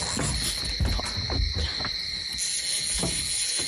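Night insects, crickets or the like, chirring in a steady high drone. Several dull knocks and thumps sound over it, the loudest about half a second and a second in, from gear being handled close to the microphone.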